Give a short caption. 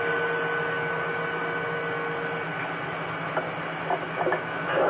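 CB radio on channel 6 receiving long-distance skip: a steady hiss of static with two steady whistle tones of carriers on the channel.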